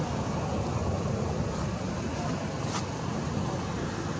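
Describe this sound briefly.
Steady outdoor background noise, like road traffic.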